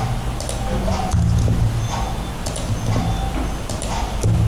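Scattered, irregular clicks of a computer keyboard and mouse while text is selected, copied and pasted in a code editor, over a faint low hum.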